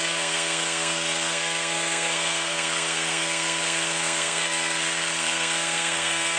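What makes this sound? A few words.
trimmer engine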